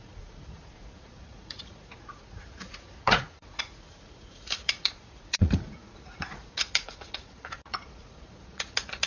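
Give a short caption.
Metal spoons and measuring spoons clinking and tapping against a ceramic bowl and a glass bowl while liquid seasonings are poured and spooned in: scattered clinks and short pours.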